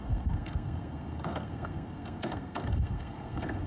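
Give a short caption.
Scattered clicks and knocks of a Porta-Bote folding boat's seat and fittings being handled and set in place.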